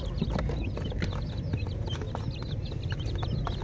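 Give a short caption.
Young chicks peeping now and then as they feed, with short high chirps and scattered sharp taps over a low steady hum.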